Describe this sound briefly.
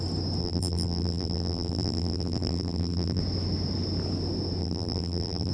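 Insects trilling steadily on one unbroken high pitch, over a low steady hum.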